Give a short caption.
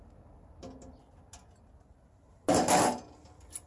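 Scattered metal clinks, knocks and rattles from small steel hardware and the stainless sheet-metal stove box being handled.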